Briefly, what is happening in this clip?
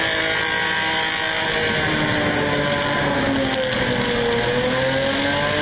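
Car engine held at high revs while the car spins donuts in a burnout, tyres smoking.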